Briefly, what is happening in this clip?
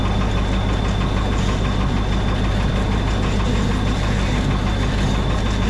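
Thiokol Spryte snowcat's engine running steadily.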